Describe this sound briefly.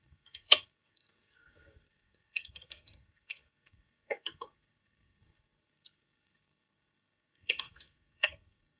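Computer keyboard typing in short bursts of key clicks, broken by pauses.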